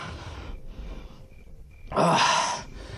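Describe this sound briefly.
A man breathing heavily: a soft exhale.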